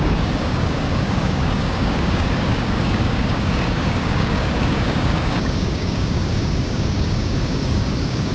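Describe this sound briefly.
Steady rushing of a shallow river over stones, with white water spilling over a weir. The tone of the rush shifts abruptly a few times.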